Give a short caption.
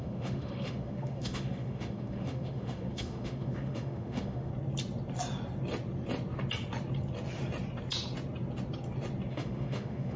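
A person biting and chewing crisp cucumber slices.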